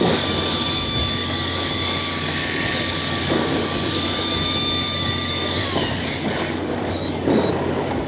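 A motor's steady high whine, which slides down in pitch and stops about six seconds in, over the low steady hum of the fishing boat's engine.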